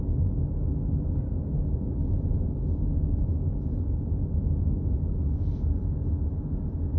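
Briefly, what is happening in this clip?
Steady low rumble of tyre and engine noise from a moving car, heard from inside the car.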